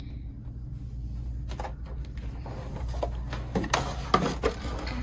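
Clear plastic packaging insert and booster packs being handled, clicking and crinkling: a few scattered clicks, then a busier flurry of rattling about four seconds in.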